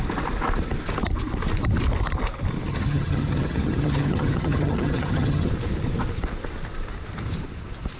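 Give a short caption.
Wind noise on the action camera's microphone and an electric mountain bike rolling over a dirt trail, with scattered knocks and rattles over bumps.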